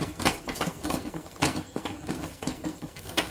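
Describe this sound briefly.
Wooden spatula stirring and scraping against a metal pan, working urad dal and rice flour into hot coconut milk and palm jaggery syrup as it thickens to a paste: quick irregular scrapes and taps.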